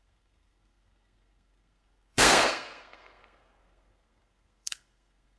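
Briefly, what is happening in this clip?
A single shot from a Nagant revolver firing an old WW2 Soviet 7.62 Nagant cartridge.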